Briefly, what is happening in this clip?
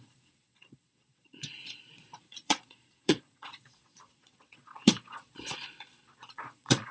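Tarot cards being handled on a table: short rustles of shuffling and several sharp clicks as cards are snapped or set down, four of them louder than the rest.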